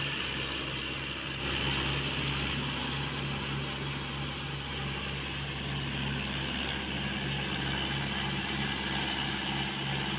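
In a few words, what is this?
tractor engine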